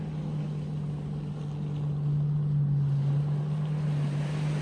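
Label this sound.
waves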